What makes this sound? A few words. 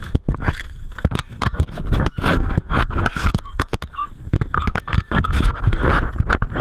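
pelican wings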